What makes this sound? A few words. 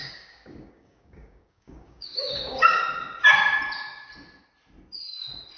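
dog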